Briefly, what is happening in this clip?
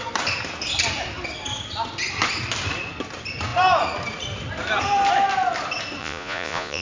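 Badminton hall din: a steady run of sharp racket-on-shuttlecock strikes and footfalls from several courts, under a background of overlapping voices, echoing in a large gym.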